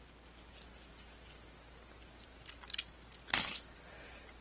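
Handling noise from an old Camp King pocket knife: quiet at first, then a few light clicks about two and a half seconds in and a louder clack near the end.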